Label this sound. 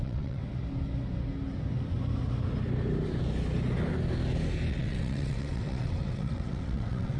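excavator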